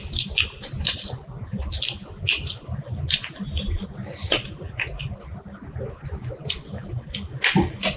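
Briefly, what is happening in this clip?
Close-up eating sounds: scattered wet smacks and clicks of mouths chewing fish curry and rice, irregular.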